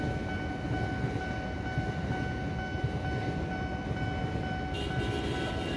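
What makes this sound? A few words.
train horn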